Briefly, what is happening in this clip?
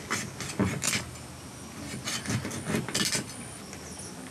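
Heavy cleaver chopping raw chicken on a wooden chopping block: sharp knocks in irregular clusters.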